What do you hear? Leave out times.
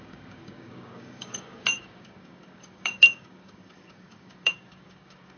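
Small glass tumblers clinking as a pestle tamps crushed biscuit into them: about eight sharp, irregularly spaced clinks with a brief ring.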